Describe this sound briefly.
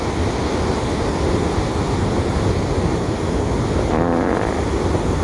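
Steady noise of breaking ocean surf with wind on the microphone.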